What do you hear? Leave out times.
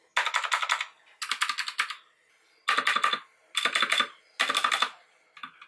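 Geek GK64 mechanical keyboard with clicky, tactile Gateron Blue switches being typed on. First come separate short clusters of keystrokes with silent pauses between them.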